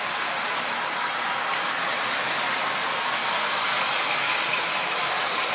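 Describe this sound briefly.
Model railway train running on the layout's track.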